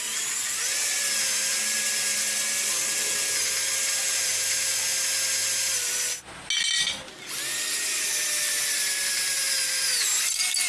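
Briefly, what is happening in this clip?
Flipkart SmartBuy 20V cordless drill running in three spells with a steady high motor whine, boring into a block of wood.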